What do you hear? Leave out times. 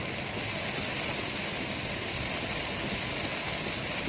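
Heavy rain on a moving car, heard from inside the cabin: a steady rush of rain on the roof and windshield over the car's engine and road noise.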